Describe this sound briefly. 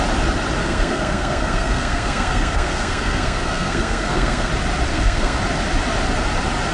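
Baltic Sea surf washing onto a sandy beach.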